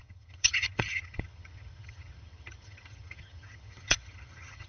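Footsteps on a rocky dirt trail, with brush and gear rustling and scraping as a player moves. A few sharp clicks, the loudest about four seconds in.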